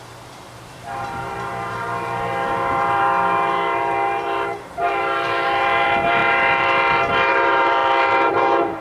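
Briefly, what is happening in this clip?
Amtrak or CTrail GE Genesis diesel locomotive's multi-chime air horn blowing a long series of blasts with short breaks as the train approaches.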